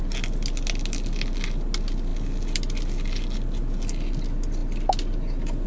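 Close-up biting and chewing of a crusty sub roll: crisp crackling crunches and wet squishing, over a steady low hum. A short squeak about four and a half seconds in.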